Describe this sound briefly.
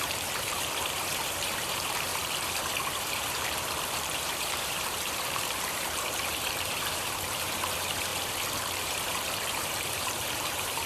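Great horned owl hooting.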